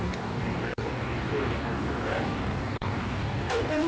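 A steady low hum and rumble under faint, indistinct voices, cutting out for an instant twice.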